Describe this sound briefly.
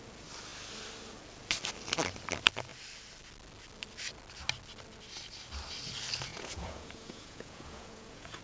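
Light wooden clicks, taps and scraping as a handmade wooden model forklift is handled and moved across a tiled floor.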